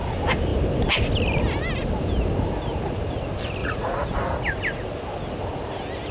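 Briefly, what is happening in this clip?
Wild birds calling over a steady outdoor hiss: scattered short chirps and warbling notes.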